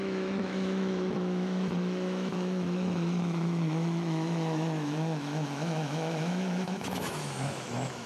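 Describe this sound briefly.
Dodge Ram's 5.9 L Cummins diesel engine running hard and steady under full load while the pickup drags a pulling sled.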